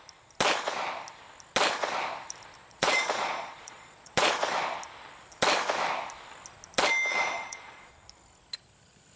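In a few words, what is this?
pistol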